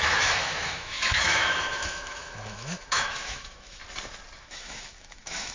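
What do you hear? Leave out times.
Steel hog trap door and wire panels clanking and rattling as the door is lifted and handled, with repeated metal knocks and rustling in dry leaves.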